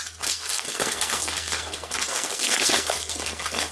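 Plastic snack bag crinkling and rustling continuously as it is pulled open and handled.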